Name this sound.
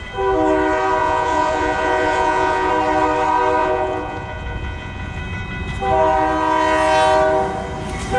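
train horn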